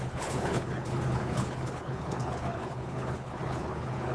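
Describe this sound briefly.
Vintage bus engine running at a steady pitch, with scattered rattles and clicks.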